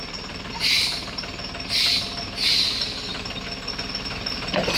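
A heavy lorry's air brakes hissing in four short puffs as it descends a steep grade on its brakes, over a low steady engine rumble. A sharp click comes just before the last puff.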